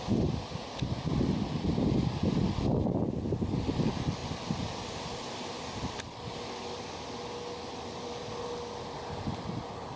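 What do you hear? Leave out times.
A honeybee swarm flying overhead.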